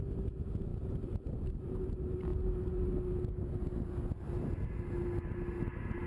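Wind buffeting and road rumble on a riding cyclist's camera microphone, with a steady hum running through.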